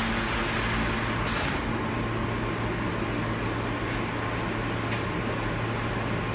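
Steady hum and rumble inside a Kawasaki R160B subway car with Siemens propulsion, standing or barely moving at a station, with a single sharp clack about one and a half seconds in. After the clack the hiss dies down and the low hum goes on.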